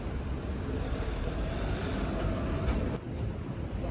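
Street traffic noise with a vehicle engine running close by, its tone rising slightly mid-way, and a brief drop in the sound about three seconds in.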